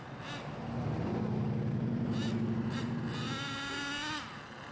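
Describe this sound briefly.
Traxxas Jato 3.3's small two-stroke nitro engine revving hard in repeated throttle blips, its high whine rising and falling with each burst as the truck speeds along the pavement.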